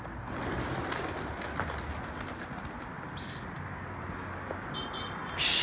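Domestic pigeons' wings flapping in short flurries as the flock is put up to fly, the loudest flurry just before the end.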